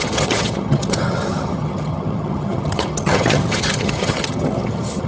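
Plastic piping bag crinkling faintly as it is twisted and squeezed, with a single sharp knock about three seconds in.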